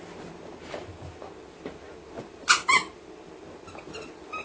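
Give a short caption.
Squeaky dog toy squeezed by hand.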